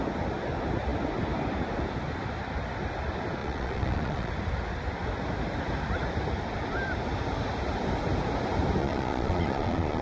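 Ocean surf breaking and washing up the beach as a steady wash of noise, with wind rumbling on the microphone. A single short gull call sounds about two-thirds of the way through.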